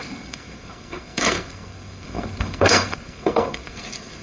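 Three short, sharp clicks and taps, the loudest about halfway through, from working lead hobby came and stained glass pieces on a wooden workboard: cutters snipping the soft lead strip and glass being handled against it.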